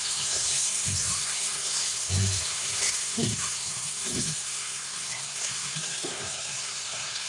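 Chicken pieces sizzling in oil in a nonstick pan, a steady hiss, with a few soft low thuds as a silicone spatula stirs them.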